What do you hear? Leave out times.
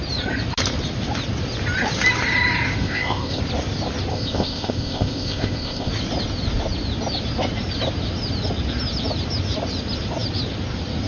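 Chickens clucking faintly.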